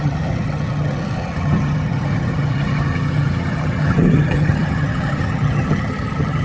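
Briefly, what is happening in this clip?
Compact tractor's diesel engine running steadily under load while it pulls a cultivator through grassy ground.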